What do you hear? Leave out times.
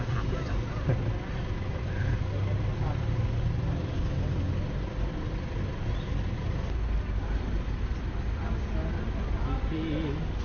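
Steady low rumble of vehicle engines and traffic, with people talking in the background.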